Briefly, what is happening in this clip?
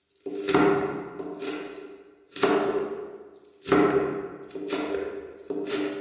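A large knife chopping through bunched green herb stalks onto a wooden cutting board.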